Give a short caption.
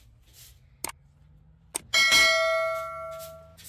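A few sharp clicks.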